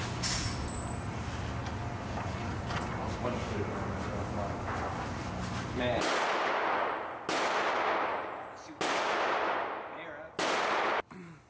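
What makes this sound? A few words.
gunshot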